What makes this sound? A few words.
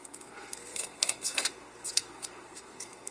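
bay leaves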